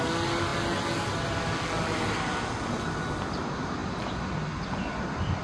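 Steady rushing vehicle noise that slowly fades, with a faint engine hum dying out about a second in.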